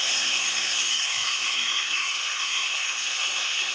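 Electric hand mixer's motor running steadily with both beaters spinning, a constant high whine over hiss. The drive gears have just been replaced and set, and the beaters turn without clashing.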